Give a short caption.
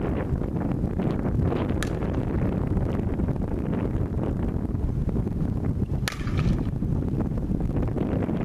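Wind buffeting the microphone, a steady low rumble.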